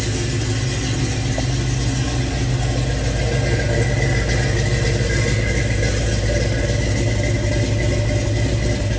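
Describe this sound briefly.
1970 Ford Mustang Mach 1's 351 Cleveland V8, converted to a four-barrel carburettor, idling steadily, heard close at the exhaust tips.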